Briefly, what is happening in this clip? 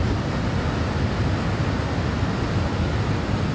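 Cumberland Falls, a wide waterfall, pouring steadily into its plunge pool: a constant, even rush of falling water.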